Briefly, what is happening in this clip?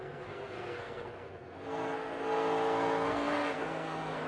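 Onboard sound of NASCAR stock cars in crashes: V8 engines running at speed, their pitch falling as the cars slow, broken by sharp crash impacts.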